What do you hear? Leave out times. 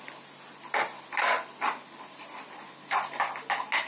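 Handling noise: scattered knocks and clatter of objects being moved.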